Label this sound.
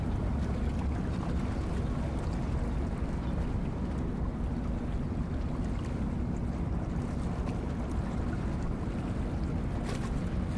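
tugboat engine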